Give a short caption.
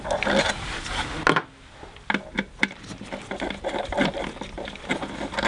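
Hand tool clicking and clinking against metal, in irregular short clicks and taps, as the throttle body's external-Torx mounting screws are undone.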